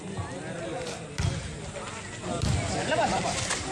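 Volleyball struck by hand: a sharp smack about one and a half seconds in, a second hit about a second later, and a lighter touch near the end, as the ball is served and played.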